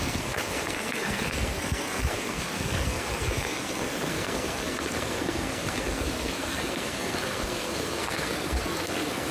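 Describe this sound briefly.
Mountain valley stream running over rocks.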